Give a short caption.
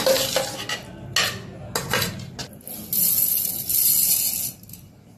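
Steel utensils clanking and clinking as custard apple pulp is tipped from a steel plate into a stainless steel mixer-grinder jar.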